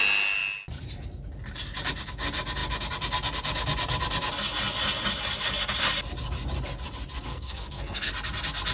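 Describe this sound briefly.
Blue abrasive paper rubbed by hand back and forth along the steel shaft of a leatherworking hammer.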